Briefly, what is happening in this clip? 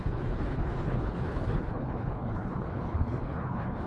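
Steady road noise of a car cruising at highway speed, heard from inside the cabin: a continuous low rumble of engine and tyres.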